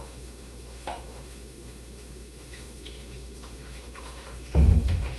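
Liquid egg whites poured from a carton into a stainless steel mixing bowl, a loud splashing pour that starts about four and a half seconds in, after a few light clicks of the carton being opened.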